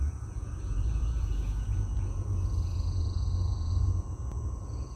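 Insects trilling steadily in the background, in several unbroken high tones, with a brighter high trill that swells twice and fades. A steady low rumble on the microphone runs underneath and is the loudest part.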